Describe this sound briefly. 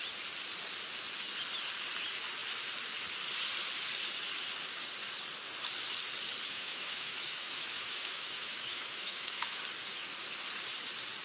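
Corned beef sizzling in a frying pan on a gas camp stove: a steady hiss that swells and eases, with occasional small crackles and pops.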